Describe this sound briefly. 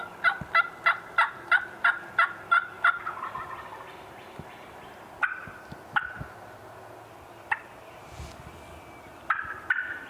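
Wild turkey calling.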